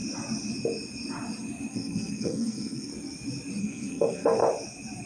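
Felt-tip marker writing on a whiteboard: a scatter of short, faint squeaky strokes, with a louder cluster about three and a half seconds in, over a faint steady high-pitched background drone.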